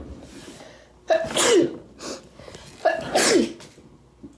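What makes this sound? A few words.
sneeze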